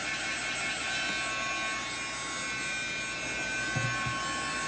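A steady electrical hum with a faint high whine, and a soft bump about four seconds in.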